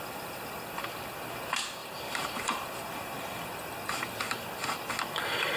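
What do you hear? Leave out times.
Scattered small clicks and taps of parts being handled on a Stihl FS45 trimmer's carburetor.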